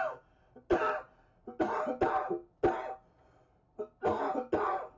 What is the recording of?
Sound effects > Human sounds and actions
HMNCough-Blue Snowball Microphone, CU Thru Didgeridoo Nicholas Judy TDC
Someone coughing through a didgeridoo.
Blue-brand, cough, didgeridoo, Blue-Snowball